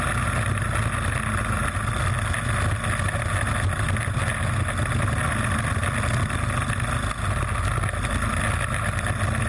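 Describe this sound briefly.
Honda GX160 single-cylinder four-stroke engine running hard at steady high revs under race load, loud and close from on board the kart.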